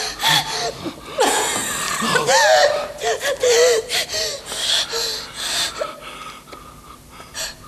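A woman gasping for breath and crying out in short wavering sounds, acted as a dying character's last breaths on stage. There is a sharp gasp about a second in. The sound trails off to near silence for the last couple of seconds.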